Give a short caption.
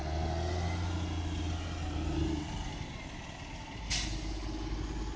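Heavy tractor diesel engines, a Kirovets K-700A and a Caterpillar MT765 crawler, running hard under load while dragging a trailer sunk to its frame out of a bog.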